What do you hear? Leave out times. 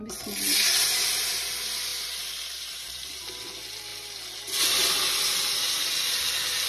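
Hot oil in a steel karahi sizzling as soft cooked pumpkin pieces are slid in from a plate.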